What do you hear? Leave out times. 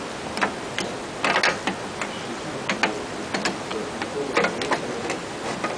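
Irregular clicks and clacks of piano-key switches, push buttons and a lever being worked by hand on an old Soviet-era equipment control panel.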